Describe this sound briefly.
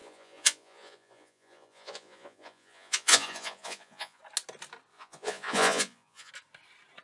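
Sizzix Big Shot die-cutting machine being cranked by hand, with clear plastic cutting plates feeding through its rollers.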